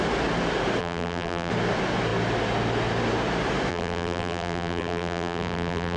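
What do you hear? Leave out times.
CrossCountry Voyager diesel-electric multiple units running, their underfloor diesel engines humming steadily.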